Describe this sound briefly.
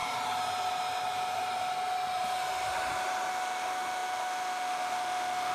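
Kitfort cordless stick vacuum running steadily on its crevice nozzle, sucking up crumbs: one steady high motor whine over a rushing airflow hiss.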